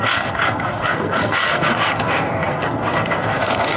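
Repeated rubbing and scraping strokes against a surface by hand, one or two a second, unevenly spaced.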